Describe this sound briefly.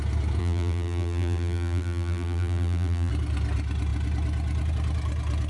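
Ford flathead V8 with finned Edelbrock heads, fitted to a Ford 8N tractor, idling steadily through its short open exhaust pipe.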